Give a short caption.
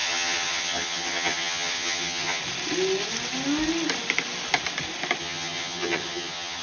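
An eggplant and minced pork stir-fry sizzling in a nonstick frying pan while a wooden spatula stirs in starch slurry, with a few light clicks of the spatula. The sizzle is steady and slowly gets quieter.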